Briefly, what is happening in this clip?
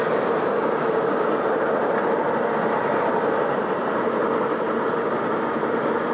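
Steady road and tyre noise of a car driving at speed on a highway.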